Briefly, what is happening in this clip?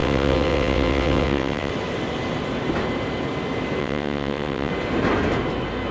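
Scania L113CRB bus's 11-litre six-cylinder turbo CNG engine, heard from inside the passenger cabin while the bus is under way.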